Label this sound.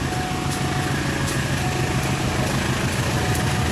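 train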